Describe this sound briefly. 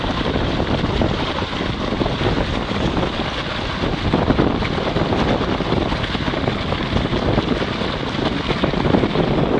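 Water rushing and splashing around a sailboat's rudder blade and hull as she sails at extreme heel, the blade near horizontal, with wind buffeting the microphone.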